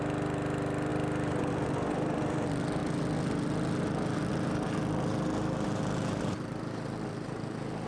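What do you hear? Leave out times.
Homemade double lawn mower's two small petrol engines running steadily while it is pushed through grass.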